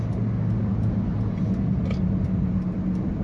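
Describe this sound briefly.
A car's engine and tyre noise heard from inside the moving car: a steady low hum over road rumble.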